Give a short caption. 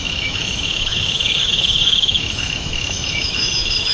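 Night-time chorus of insects trilling in repeated bursts.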